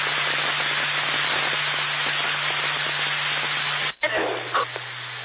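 Police scanner radio static: an open channel's steady hiss with a low hum under it. It cuts out abruptly about three and a half seconds in, then comes back with a brief crackle and a quieter hiss.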